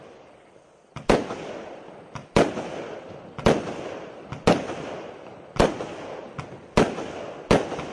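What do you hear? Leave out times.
A 49-shot, 0.8-inch fireworks cake firing its shells in sequence.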